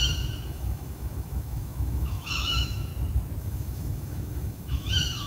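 An owl calling three times, each call a hoarse, pitched note under a second long, about two and a half seconds apart, over a low background rumble.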